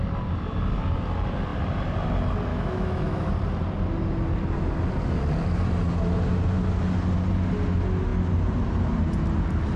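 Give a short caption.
Steady road traffic noise: a continuous rumble of passing cars and scooters on a multi-lane city road.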